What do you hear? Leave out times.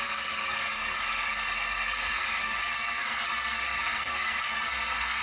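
Small electric motor of an RC model's ramp drive running steadily through its ESC.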